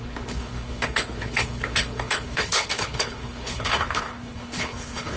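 Air hockey puck and mallets clacking in a fast rally: sharp irregular hits coming thick through the first half and thinning out later, over the steady hum of the table's air blower.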